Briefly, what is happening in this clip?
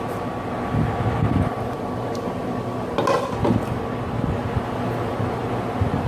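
Metal chopsticks clinking against a stainless steel pot of braising chicken.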